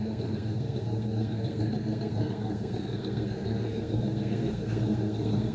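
Classic car's engine running at low speed with a steady low rumble, getting slightly louder near the end.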